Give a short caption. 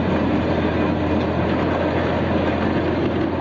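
Small amusement-park ride train running: a steady rumble of its motor and wheels on the track, heard from inside an open passenger car.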